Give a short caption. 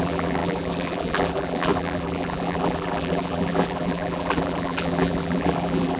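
Narrow-gauge passenger carriage running along the track, heard from an open window: a steady rumble of wheels on rail with irregular clicking over the rail joints.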